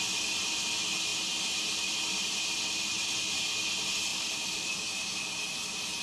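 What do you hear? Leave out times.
Vertical band saw running and cutting through a neem log: a steady high whine over loud, even hissing, easing slightly a couple of times as the log is pushed through.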